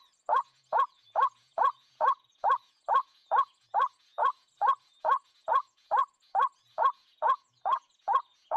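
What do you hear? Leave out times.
Recorded white-breasted waterhen calls played loud from a portable speaker as a lure at a snare trap.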